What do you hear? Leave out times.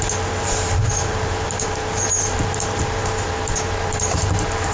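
Scattered computer mouse clicks and keyboard keystrokes at irregular intervals, over a steady background hum.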